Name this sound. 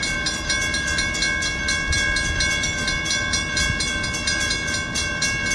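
crossing bell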